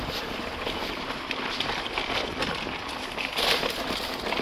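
Wind buffeting the microphone of a mountain bike rider's camera, over a steady rush of tyre and trail noise with scattered small knocks and rattles.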